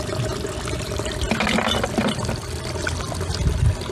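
Water trickling and splashing, with a louder splash about one and a half seconds in and a smaller one just after.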